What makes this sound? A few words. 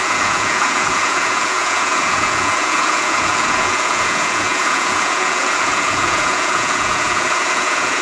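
engine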